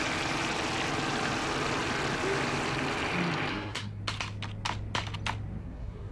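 A steady rushing background noise, then from about halfway through, irregular taps on a computer keyboard being typed over a low hum.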